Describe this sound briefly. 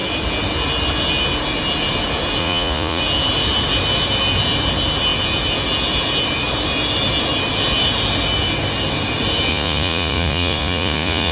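Antonov An-124-100's four D-18T turbofans running at taxi power: a steady jet rush with a high whine.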